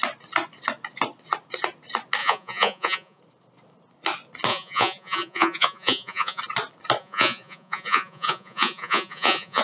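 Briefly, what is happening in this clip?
A deck of oracle cards being shuffled by hand.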